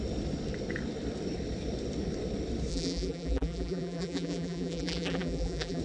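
Small portable gas burner running on a butane cartridge through an adapter, burning steadily under a pot of water coming to the boil: an even low roar.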